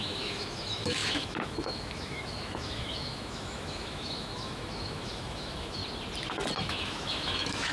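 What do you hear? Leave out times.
Scattered short, sharp knocks and clinks of kitchen utensils against a metal bowl and a wooden board, over a steady faint outdoor hiss. The knocks come in two clusters.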